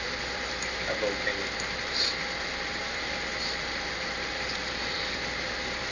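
Steady low hiss of room tone, with a faint brief voice fragment about half a second in and a short soft hiss a second later.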